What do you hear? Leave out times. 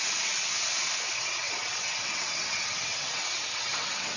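Steady, loud hiss of rushing air, like compressed air blowing, over a steady low machine hum, from a vertical moulding press in a hardware factory.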